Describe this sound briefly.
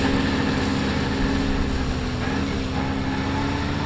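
John Deere tractor pulling a John Deere 630 MoCo disc mower-conditioner through standing hay, engine and mower running steadily.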